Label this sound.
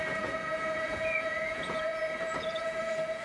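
electric train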